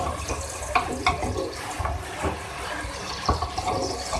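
A spoon clicks and scrapes against a metal cooking pot as ginger-garlic paste is dropped onto raw chicken. Under it runs a steady, watery hiss of food cooking in oil.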